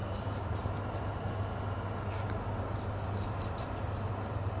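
Coarse salt sprinkled by hand onto raw halibut fillets on a wooden cutting board: faint scattered ticks of falling grains, thickest from about halfway through. A steady low hum runs underneath.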